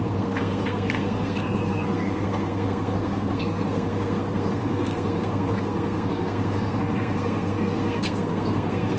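Steady low mechanical hum, with a few faint clicks.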